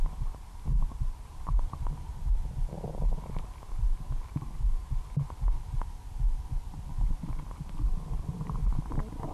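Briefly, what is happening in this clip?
Belly sounds picked up by a lavalier microphone resting on the abdomen: a regular low throbbing pulse, with a few small pops and short gurgles from the digesting stomach and intestines.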